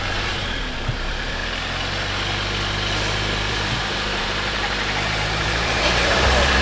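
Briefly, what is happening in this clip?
Stock four-door Jeep Wrangler's engine running steadily at low revs as it crawls slowly over bare rock, a low hum throughout.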